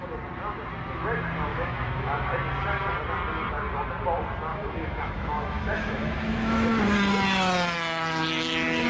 Castle Donington, UK - British Motorcycle Grand Prix 2003 ... 250 ...
250cc warm up ... Starkeys ... Donington Park ... warm up and associated sounds ... Sony ECM 959 one point stereo mic to Sony Minidisk ...